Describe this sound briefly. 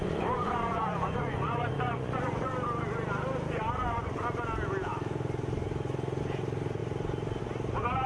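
A motorcycle engine running steadily at speed, with a man's voice calling or shouting loudly over it.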